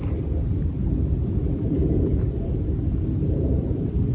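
A steady, unbroken high-pitched drone of an insect chorus, such as crickets in the woods, over a low background rumble.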